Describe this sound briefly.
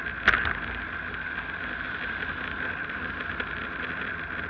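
Steady wind and road noise picked up by an action camera riding on a moving bicycle, broken by scattered sharp clicks.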